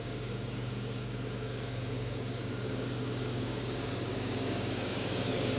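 An engine running at a steady speed, an even low hum with a hiss that grows a little louder toward the end.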